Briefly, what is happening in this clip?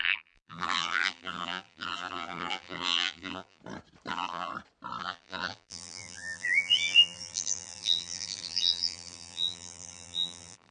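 A run of animal calls. Faint short grunts and clicks come first.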